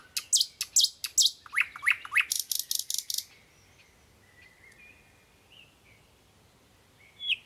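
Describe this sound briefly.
A songbird singing in repeated phrases. Each phrase is a run of short chirps that ends in a fast trill and a buzzy rattle. It sings four phrases.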